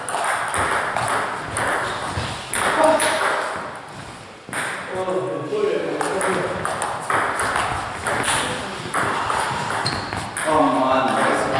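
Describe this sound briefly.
Table tennis ball clicking off bats and the table in quick rallies, with people's voices at times.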